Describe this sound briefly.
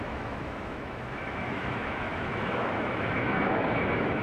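Jet airliner's engines passing.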